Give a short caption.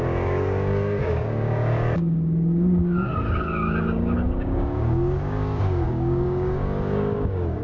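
2017 Dodge Charger Scat Pack's 6.4-litre SRT Hemi V8 accelerating hard, heard from inside the cabin, its pitch climbing and dropping back at each gear shift, several times over.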